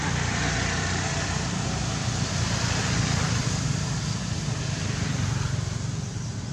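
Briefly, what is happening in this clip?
Road traffic.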